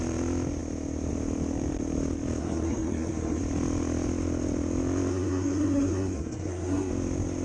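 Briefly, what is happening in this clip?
Suzuki DR 400 dual-sport motorcycle's single-cylinder four-stroke engine running under way.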